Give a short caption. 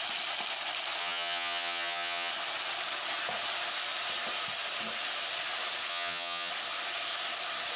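Curry paste (curry powder, cumin, garam masala, garlic) and sliced onions frying in hot oil in a metal pot.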